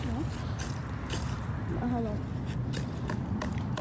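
A few light, irregular knocks of a wooden stick tapping a young tree trunk, with faint voices in between.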